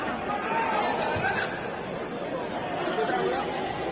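Crowd of spectators in the stands at a football match, many voices talking at once in a steady din with no single voice standing out. The sound is dull and cut off in the highs, as in phone-recorded video.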